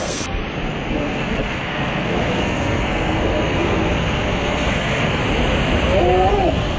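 White-water river rapids rushing steadily and loudly around an inflatable raft, with brief faint shouts from the rafters about five and a half seconds in.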